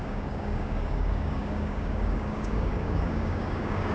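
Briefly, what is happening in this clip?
Steady low rumble of city road traffic, cars and motorcycles driving past.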